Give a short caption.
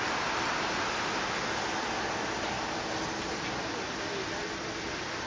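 Airbus A330-342's Rolls-Royce Trent 700 jet engines running just after touchdown, as the airliner rolls out along the runway. A steady rush of jet noise with a low steady hum, easing slightly in level.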